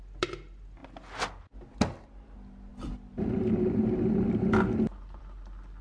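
A few sharp pops from popcorn kernels popping in a lidded pot, then about two seconds of an electric kettle's rushing noise as it heats water, which cuts off suddenly.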